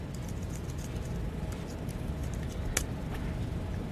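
Steady low room rumble with faint scattered clicks and one sharper click about three seconds in, typical of laptop keys being typed and a command entered.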